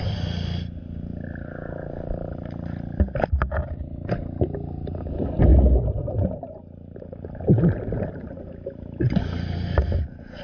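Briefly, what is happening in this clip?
Underwater sound of a scuba diver breathing through a regulator.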